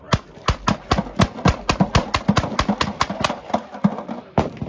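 Replica M1862 Gatling gun, hand-cranked, firing a rapid string of .58-calibre shots at about four a second, then one last shot after a short pause near the end.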